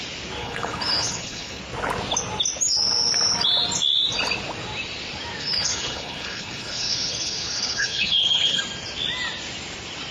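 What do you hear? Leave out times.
Wild birds chirping.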